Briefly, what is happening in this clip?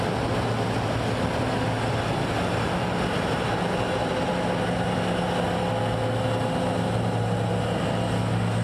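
John Deere 2066 combine harvester running steadily while harvesting: an even mechanical drone of engine and threshing machinery over a low hum.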